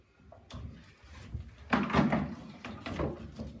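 Handling noise of test leads being changed over on a multifunction tester: plastic plugs and probes clicking and knocking against the meter's case. A single click comes under a second in, and a busier clatter, the loudest part, comes about two seconds in.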